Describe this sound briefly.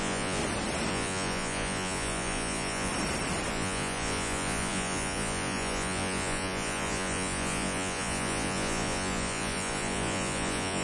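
CNC plasma cutting torch cutting steel sheet.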